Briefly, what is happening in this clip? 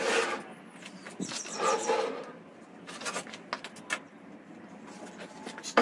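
Handling noises from MDF boards and a steel rule being moved and set down on a workbench: scattered knocks and taps.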